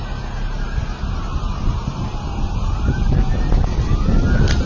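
Wind buffeting the microphone with a heavy rumble, while a faint siren wails slowly up and down. A sharp click comes near the end.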